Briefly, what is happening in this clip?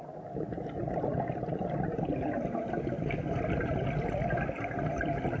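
Steady, muffled water noise with a few short hissing bursts.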